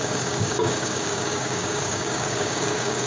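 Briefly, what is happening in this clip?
Mushrooms and sofrito frying gently in a pan, stirred with a wooden spoon that knocks against the pan.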